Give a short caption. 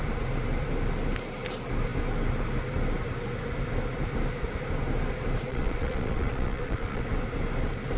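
A car idling, heard from inside its cabin as a steady low rumble.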